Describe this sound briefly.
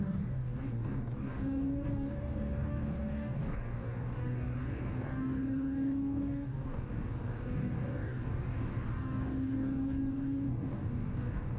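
Honda Civic Type R rally car's engine heard from inside the cabin, driven hard at stage speed.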